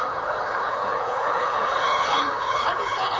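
A large flock of brown laying hens clucking and calling together in a dense, steady chorus, with short higher calls standing out more often from about one and a half seconds in.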